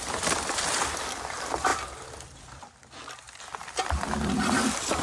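An unidentified low, wavering howl-like call starting near the end, over background noise with a few sharp clicks.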